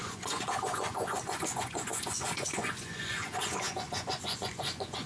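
Rapid rustling with light clicks from a doll being dressed: a camouflage cloth jacket pulled and worked onto a 12-inch action figure's arms.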